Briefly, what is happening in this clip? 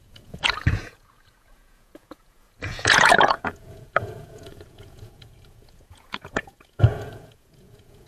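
Underwater handling noise from a camera in its housing as a diver works along rocks: irregular scraping and clicking in clusters.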